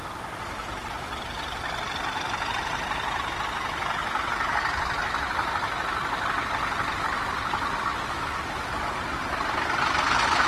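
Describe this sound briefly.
British Rail Class 37 diesel-electric locomotive's engine running, growing steadily louder as it draws near.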